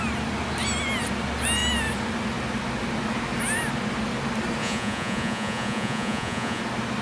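A kitten under two weeks old mewing: four or five short, thin, high-pitched mews, each rising and falling, in the first half, the last about three seconds in.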